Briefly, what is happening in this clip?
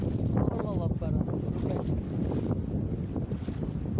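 Wind buffeting the microphone in a steady low rumble over the wash of ocean surf.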